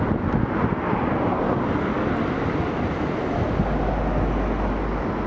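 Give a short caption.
Busy street noise.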